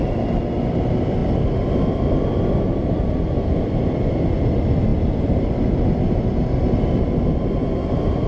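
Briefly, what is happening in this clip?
Steady, heavy wind rush on the camera of a moving motorcycle, with the engine note of a Yamaha FZR600R inline-four faintly underneath, its whine rising and falling gently with the throttle.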